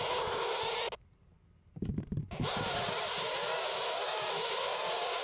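Nestling northern flickers buzzing and hissing without a break, heard up close from inside their tree-cavity nest. The sound cuts out for under a second about a second in, and a few low knocks against the rotten wood come as it returns.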